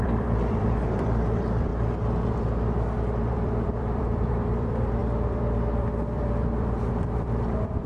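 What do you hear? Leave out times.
Passenger riverboat's engine running steadily under way, with a steady rushing hiss over it.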